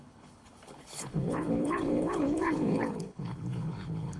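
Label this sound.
cat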